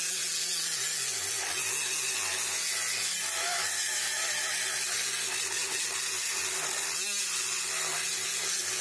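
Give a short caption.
Small USB-rechargeable rotary grinder with a sanding drum, its motor running with a steady whine under loud scratchy grinding as the drum sands the paint off an aluminium drink can.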